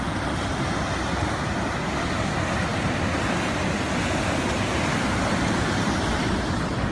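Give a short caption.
Sea surf breaking and churning around a rocky shore, a steady rushing wash, with wind rumbling on the microphone.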